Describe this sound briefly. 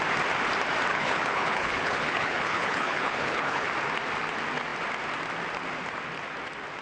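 A children's choir cuts off its final chord, the hall rings briefly and goes quiet.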